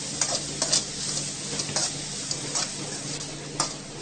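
A steel spoon stirring sautéed onion and tomato in a hammered aluminium kadai, scraping and clicking against the pan at irregular moments over a soft sizzle.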